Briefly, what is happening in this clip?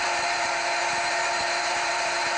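Simulated CNC lathe sound from a turning simulator app: a steady, loud machine hum of several held tones over a hiss, the spindle running and the tool cutting metal during a G01 chamfer cut.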